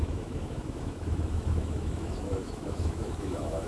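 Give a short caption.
Steady low rumble of a moving cable-car gondola riding along its cable, with quiet voices talking over it now and then.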